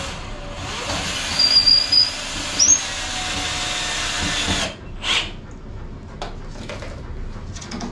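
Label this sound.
power drill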